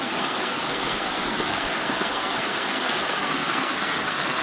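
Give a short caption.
Small mountain stream cascading over mossy rocks in little waterfalls.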